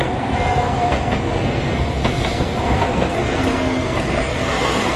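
Enoshima Electric Railway (Enoden) commuter train passing close by at a level crossing, its wheels clacking over the rail joints.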